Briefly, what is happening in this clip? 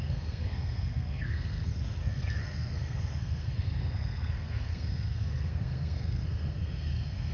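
Outdoor ambience of steadily droning insects over a steady low rumble.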